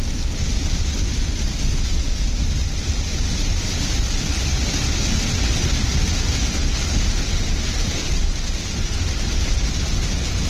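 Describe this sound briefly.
Heavy rain pelting the roof and windscreen of a moving Tata Nexon, heard from inside the car, over a steady deep rumble of the car on the wet road.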